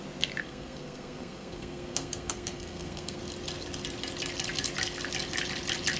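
Fresh cream being stirred into a lemon-and-cheese pasta sauce in a bowl, mixing it toward a thicker sauce: a few single clinks of the utensil at first, then a steady run of quick, wet taps against the bowl from about three seconds in.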